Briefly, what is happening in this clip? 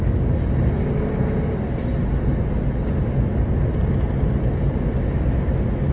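Cabin sound of a 2007 Solaris Urbino 12 III city bus under way: its DAF PR183 diesel engine running through the ZF six-speed automatic gearbox, with steady tyre and road noise.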